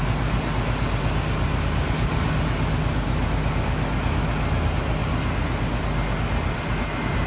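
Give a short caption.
NSW TrainLink D-set (New Intercity Fleet) double-deck electric train moving slowly alongside the platform, with a steady low hum and rumble.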